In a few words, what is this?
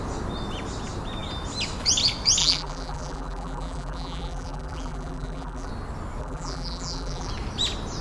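songbird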